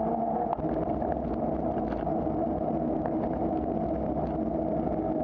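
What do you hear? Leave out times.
Steady rush of wind and road noise on the microphone of a camera riding on a moving bicycle, with a few faint clicks.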